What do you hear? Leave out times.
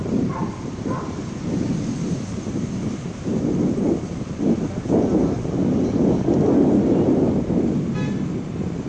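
Outdoor ambience picked up by a live rooftop camera: a continuous low rumble that swells and fades, with no distinct impacts.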